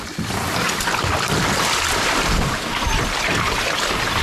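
A canoe being hauled by hand through a reedy swamp: tall grass rustling and scraping along the hull, with wading steps in mud and water and a few sharp knocks.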